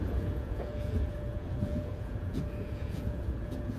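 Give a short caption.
Steady low rumble of passengers walking up an airport jet bridge.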